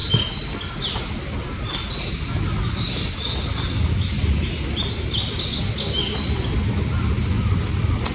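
Several small birds chirping and calling in short, overlapping high notes, over a faint low rumble of background noise.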